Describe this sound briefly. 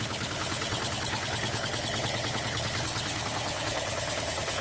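Lombardini LDA 97 single-cylinder air-cooled diesel engine running steadily at constant speed.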